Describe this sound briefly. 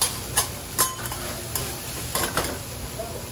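Cabbage, bean sprouts and noodles sizzling on a hot steel teppan griddle.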